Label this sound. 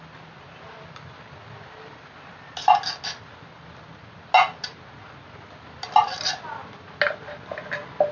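tin can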